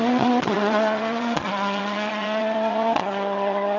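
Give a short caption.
Citroën DS3 WRC's 1.6-litre turbocharged four-cylinder engine at full throttle, its pitch climbing through the gears with a sharp crack at each upshift.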